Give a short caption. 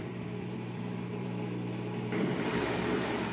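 Industrial overlock sewing machine (serger) stitching a side seam in short runs.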